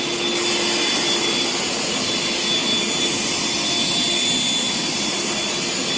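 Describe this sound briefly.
Electrolux/Eureka TheBOSS Superlight 401 bagless upright vacuum cleaner running steadily as it is pushed over carpet to pick up scattered oats. Its motor gives a steady high-pitched whine and a lower hum over the rush of air.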